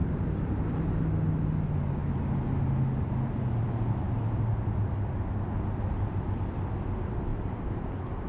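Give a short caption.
Low, steady drone of a passing motor vehicle's engine over a rumble of traffic.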